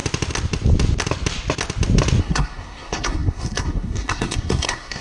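Paintball markers firing: a string of sharp pops, several a second and unevenly spaced, some louder and nearer than others.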